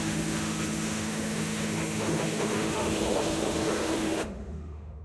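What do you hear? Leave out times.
Pressure washer running and spraying water on pavers.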